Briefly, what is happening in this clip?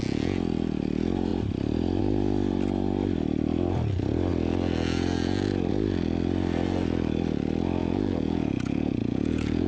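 Pit bike's single-cylinder engine running under throttle, pulling through deep snow, its pitch wavering up and down with the throttle. A few brief scrapes and knocks break in along the way.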